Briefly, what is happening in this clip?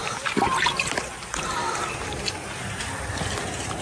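Fuchka being served: scattered clicks and taps of handling.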